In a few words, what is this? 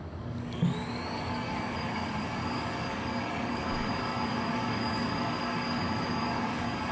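vacuum motor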